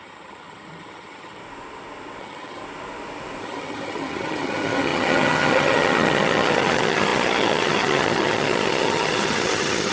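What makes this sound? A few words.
freight train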